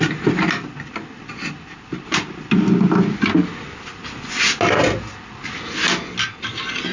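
Scattered clicks, light knocks and rubbing as a plastic cover is handled and lifted off the heating-element flange on top of a water-heater tank.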